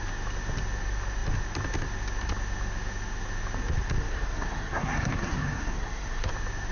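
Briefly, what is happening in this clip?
Computer keyboard keystrokes: irregular clicks as numbers are typed in, in small clusters with pauses between, over a steady background hum.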